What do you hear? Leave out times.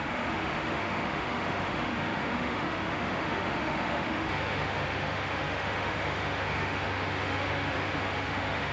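A large vehicle engine running steadily at one speed, a constant hum with no revving or breaks, most likely the flatbed tow truck's engine idling while its bed is tilted for winching.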